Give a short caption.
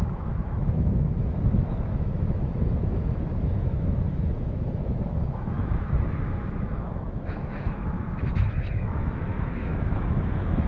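Wind from gliding flight buffeting an action camera's microphone: a steady low rumble.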